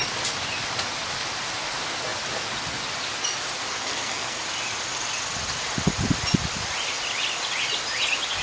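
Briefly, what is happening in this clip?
Outdoor ambience: a steady hiss.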